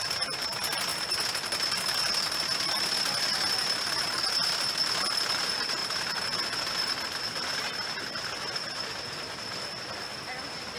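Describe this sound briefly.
Hades 360 roller coaster train running along the wooden track overhead.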